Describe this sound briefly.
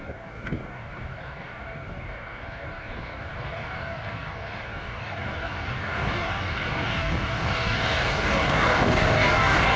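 Boeing 737 jet airliner's turbofan engines at takeoff thrust, heard during the takeoff roll and lift-off.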